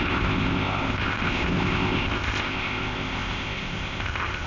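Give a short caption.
Cummins ISBe four-cylinder diesel of an Agrale MT12.0 LE midibus heard on board, its engine-driven radiator fan engaged, which is typical of these Cummins engines' tendency to run hot.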